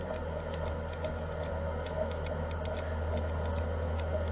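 Steady low machine hum with faint scattered ticks, growing slightly louder near the end.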